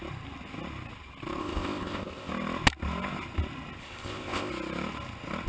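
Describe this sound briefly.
Enduro dirt bike's engine revving up and down as it is ridden along a rough, rutted woodland trail, heard close from the rider's own bike.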